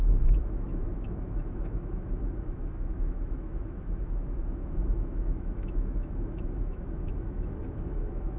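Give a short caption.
Low road and engine rumble inside a moving car's cabin.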